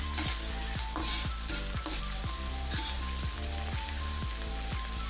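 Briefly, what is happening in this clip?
Diced onion sizzling in hot oil in a wok as it is sautéed, with a spatula scraping against the pan while stirring and now and then a sharper knock of the spatula on the metal.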